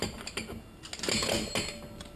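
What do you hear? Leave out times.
Steel transmission parts clinking and clanking as a sun gear is set down into a Toyota A340 automatic transmission case.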